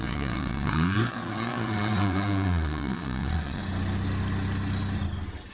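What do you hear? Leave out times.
Peugeot 306 turbo-diesel engine revved over and over while parked.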